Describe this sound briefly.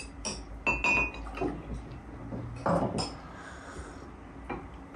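Glass tea glasses and glass dishes clinking against saucers and the table, a handful of scattered light taps.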